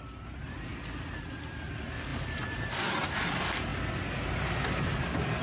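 Toyota LandCruiser 100 Series engine working at low speed as the 4WD crawls up a rutted, rocky track, growing louder as it nears. A brief harsh crunching noise comes about two and a half seconds in.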